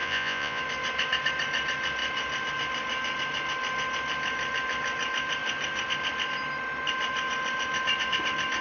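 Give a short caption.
KCP truck-mounted concrete pump's engine and boom hydraulics running as the boom unfolds: a steady engine rumble with a constant whine on top.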